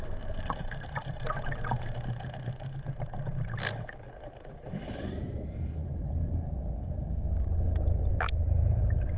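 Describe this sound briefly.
Underwater sound from a GoPro camera towed through the sea: rushing water and a low rumble, with a faint steady whine from the boat's engine carried through the water and occasional clicks.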